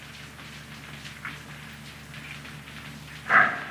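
Steady hiss and low hum of an old film soundtrack, with a brief loud call in a man's voice near the end.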